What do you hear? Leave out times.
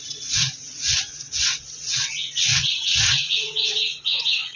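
A hand mixing dry puffed rice with mango pickle oil in a steel bowl.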